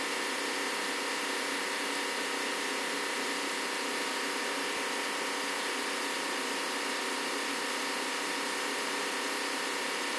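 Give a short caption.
Steady drone of running machinery in a ship's engine room: a constant hum of several steady tones over a hiss, unchanging throughout.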